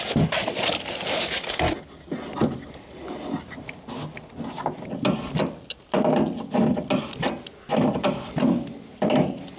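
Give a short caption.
Handling noise from bending and positioning a mini split's insulated copper line set.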